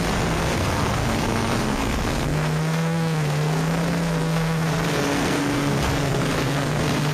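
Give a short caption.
Banger race car's engine running hard, heard from inside the car over a dense noise of rattling and road noise. Its note falls and rises again several times as the throttle is lifted and reapplied through the corners.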